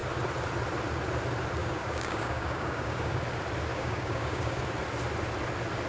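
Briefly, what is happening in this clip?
Steady low rumble with hiss: continuous background noise with no speech.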